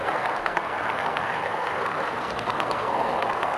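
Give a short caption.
Garden-railway train rolling steadily along its track, the wheels running on the rails in a continuous rumbling hiss, heard right on the moving train.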